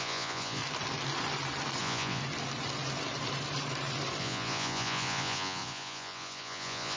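Pork chops sizzling in bubbling butter and oil in a frying pan: a steady crackling hiss over a low, steady hum.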